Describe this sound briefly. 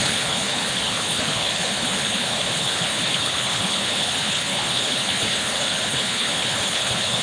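Waterfall plunging into a pool.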